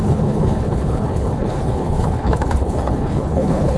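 Steady low rumble of a moving vehicle's engine and road noise, heard from inside the vehicle, with a few light rattling knocks a little past halfway.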